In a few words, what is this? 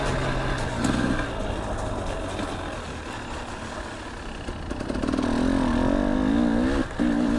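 dirt bike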